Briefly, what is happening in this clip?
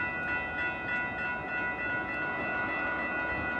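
Railroad grade-crossing warning bells ringing steadily over the rumble of a Metra commuter train on the tracks.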